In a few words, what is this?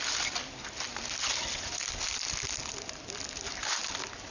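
water splash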